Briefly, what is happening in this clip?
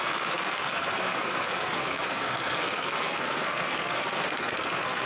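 Fishing boat engines running steadily, an even mechanical drone that holds without a break.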